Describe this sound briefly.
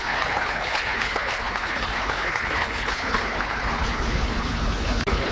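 Audience applauding, many hands clapping at once without a break.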